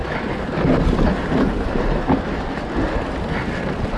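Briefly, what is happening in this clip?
Mountain bike ridden along a dirt trail: wind rushing over the microphone with a steady low rumble, swelling and easing, and many irregular knocks and rattles from the bike over rough ground.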